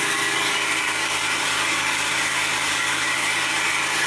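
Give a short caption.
24-volt electric water pump running with a steady hum while water pours from a square rainfall shower head onto the ground.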